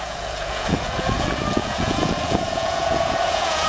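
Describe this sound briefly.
Lada Niva driven hard through a flooded reed bed.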